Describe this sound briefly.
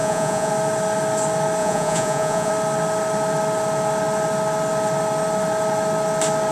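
Fike VESDA aspirating smoke detector's aspirator fan running steadily: an even hum with a steady whine over it, as the unit draws sample air in and blows it out.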